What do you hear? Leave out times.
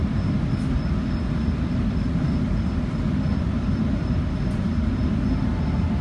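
Interior of a Shinano Railway 115-series electric train under way: a steady low rumble of the running train, wheels on rails and the carriage's running gear.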